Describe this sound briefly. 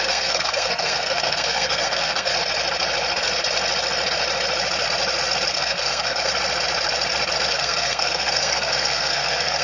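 PZL M-18 Dromader's ASz-62IR nine-cylinder radial engine idling steadily after starting.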